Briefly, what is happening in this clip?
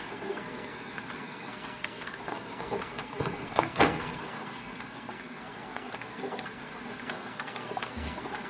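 Black & Decker TCM411 thermal-carafe drip coffee maker brewing, with a steady bubbling from the machine. A few sharp knocks break in now and then.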